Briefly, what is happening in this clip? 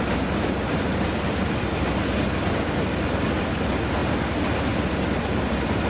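Minneapolis Moline corn sheller running steadily while shelling ear corn: a loud, even mechanical noise that does not change.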